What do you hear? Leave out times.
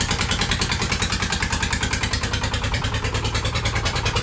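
A fishing boat's engine running with a fast, even chugging.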